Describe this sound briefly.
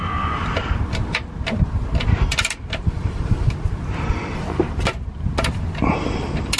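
Irregular metallic clicks and clinks of a socket and ratchet being worked on bolts under a car, undoing them, over a steady low rumble.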